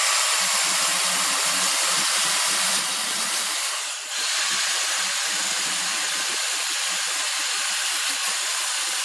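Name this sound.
wood lathe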